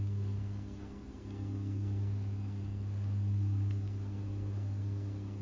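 Steady low hum with fainter higher overtones, dipping briefly about a second in.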